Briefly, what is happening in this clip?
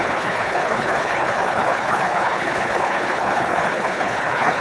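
Steady road noise inside a car driving at highway speed: tyres on the concrete deck and wind.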